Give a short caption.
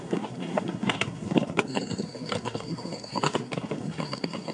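Mountain bike rolling over rough grass, its handlebar-mounted phone and mount rattling and knocking irregularly over a steady tyre and wind rumble.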